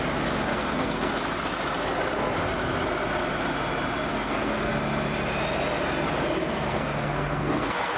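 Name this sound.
train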